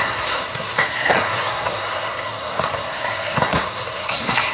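Throwing knives striking wooden targets, sharp knocks about once a second. Two hits near the end ring brighter and more metallic. Voices murmur faintly in the background.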